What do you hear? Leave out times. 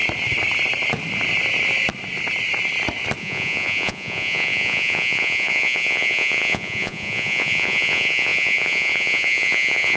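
Fireworks display: aerial shells going off in sharp bangs at irregular intervals, a dozen or more over the span, with dense crackling between them.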